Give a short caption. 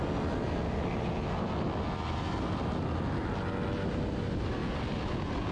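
Kawasaki Ninja 400's parallel-twin engine running hard at racing speed, its pitch rising and falling with the throttle and gears, under heavy wind noise on the bike-mounted camera.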